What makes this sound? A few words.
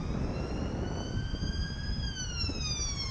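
siren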